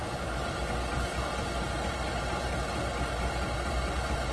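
Small homemade two-piston hot-air (Stirling-type) heat engine running steadily with its flywheel spinning fast, giving an even whirring hiss.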